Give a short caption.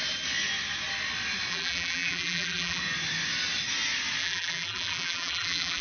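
Circular saw with an abrasive blade cutting through steel street grating: a steady, high-pitched grinding.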